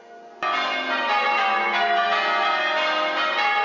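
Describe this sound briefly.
Church tower bells being change-rung.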